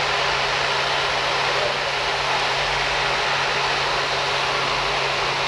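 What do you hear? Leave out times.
Steady rushing noise with a low, even hum beneath it, the kind of continuous room noise a fan or air conditioner gives.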